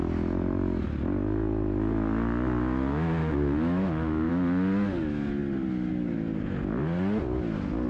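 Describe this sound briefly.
Dirt bike engine being ridden hard off-road, its pitch rising and falling over and over as the throttle is opened and closed.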